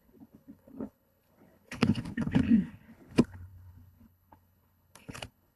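Handling noise from a small framed whiteboard being picked up and held to a webcam microphone: scattered clicks, a rustling clatter about one and a half seconds in, then a few sharp knocks.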